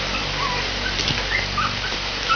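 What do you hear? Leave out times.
Shih tzu puppy whining and yipping in short, high-pitched squeaks.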